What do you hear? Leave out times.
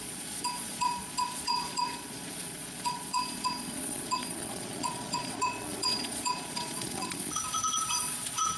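Sheep bells clinking irregularly as a grazing flock moves about, at least two bells of different pitch.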